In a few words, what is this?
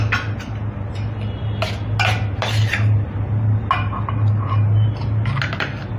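spoon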